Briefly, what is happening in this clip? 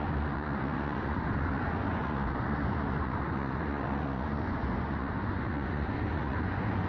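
Steady outdoor noise of wind on the microphone and road traffic, mixed with the distant sound of an approaching Airbus A330 airliner on landing approach, its Rolls-Royce Trent engines slowly getting louder.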